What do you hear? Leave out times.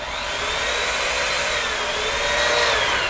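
Power drills working overhead into the head of a sliding-door frame.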